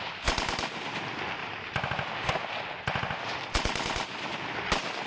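Machine guns firing short bursts of several rounds each, with single shots between, from more than one gun in turn.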